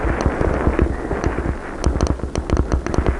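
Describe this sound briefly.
Mountain bike rattling and jolting over a rutted, muddy dirt track: a dense, irregular run of clicks and knocks over a constant low rumble of tyres on rough ground.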